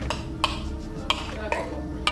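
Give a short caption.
Metal spoons clinking and scraping against bowls as people eat: a dozen or so irregular clinks over a steady low hum.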